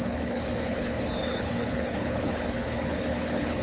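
Steady hum of an air conditioner's outdoor unit running, a few steady tones over an even low drone.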